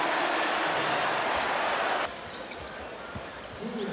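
Arena crowd noise after a basket, cut off abruptly about two seconds in, then quieter gym sound with a basketball being dribbled on a hardwood court.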